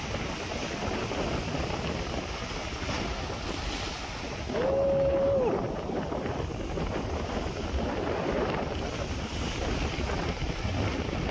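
Rough sea surf breaking and churning against rocks, with wind buffeting the microphone. A short held tone sounds about five seconds in and again near the end.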